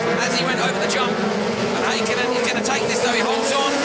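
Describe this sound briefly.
Turbocharged Subaru WRX STI rallycross cars racing flat out in a pack, their engine notes rising and falling again and again through the gear changes and corners.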